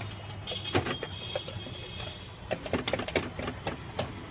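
Sharp metallic clinks and knocks of a spoon against a steel tumbler and tray, several in a quick run about three seconds in, over a steady low hum.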